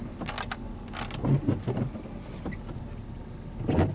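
Pickup plow truck's engine running steadily, heard inside the cab. A few sharp clicks come about a second in as the four-wheel-drive push-button is pressed, and there are heavier thuds later on.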